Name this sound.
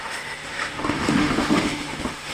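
fish trap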